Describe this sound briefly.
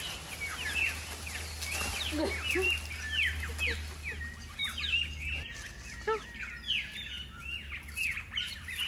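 Many wild birds chirping and calling at once, a dense run of short, quick high chirps.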